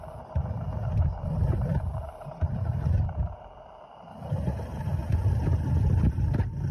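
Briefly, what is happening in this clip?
Maxitrak 3/4-inch scale Sentinel DG6 live-steam wagon running along a paved path, heard from on board.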